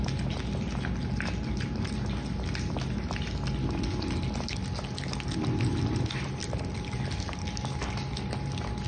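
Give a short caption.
French bulldog puppies eating mushy food from a plastic tray: wet lapping, smacking and chewing with many small clicks.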